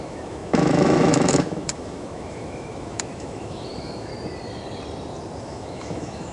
Lithuania, half fallen tree
half fallen tree loaning on other tree
Utenos apskritis, Lietuva, 18 April